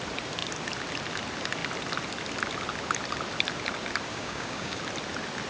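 Thin stream of espresso from a Handpresso Wild Hybrid hand-pumped espresso maker trickling into a cup as it brews: a faint, steady patter with small scattered drip ticks.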